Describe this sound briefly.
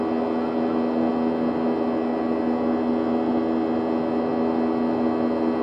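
Boeing 737 jet engines heard inside the cabin during the climb after takeoff: a steady drone with a strong low hum and several steady tones above it.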